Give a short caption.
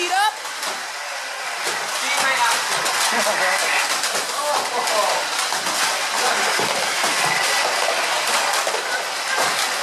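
Many small electric RC banger cars running on a carpet track, with frequent clicks and knocks as they hit each other and the barriers. Indistinct chatter from people in the room runs underneath.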